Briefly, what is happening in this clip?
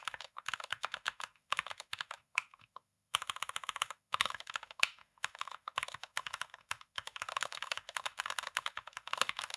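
Typing on a mechanical keyboard with Gateron linear red switches, lubed at the stem, in a transparent CNC-machined acrylic case with 1.4 mm PBT keycaps. Quick runs of keystrokes in short bursts with brief pauses.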